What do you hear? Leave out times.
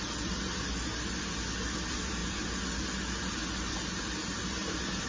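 Food sizzling in a pan on the stove: a steady, even hiss with no breaks.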